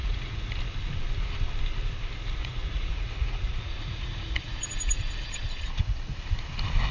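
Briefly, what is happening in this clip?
Wind rumbling on the microphone during a bicycle ride, with scattered light clicks and rattles.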